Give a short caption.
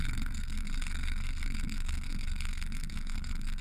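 Boat engine running steadily under way, a constant low drone that does not change.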